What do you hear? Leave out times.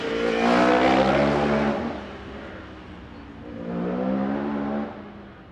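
Single-seater race car engine revving hard and accelerating through the gears.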